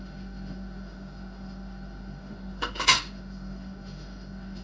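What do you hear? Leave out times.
Steady low hum with a few sharp kitchenware clinks.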